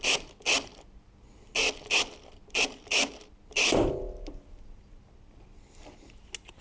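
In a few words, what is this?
cordless drill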